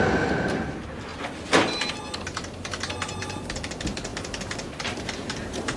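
Computer keyboard typing: a steady patter of fine key clicks. A single sharp thump comes a little under two seconds in, and a fading street noise runs under the first second.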